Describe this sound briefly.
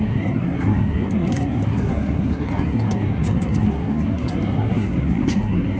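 E7 series Shinkansen running at speed, heard from inside the passenger cabin: a steady low rumble and rushing noise, with faint scattered ticks.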